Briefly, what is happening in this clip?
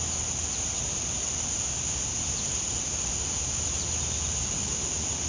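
Steady outdoor background noise at a swamp pond.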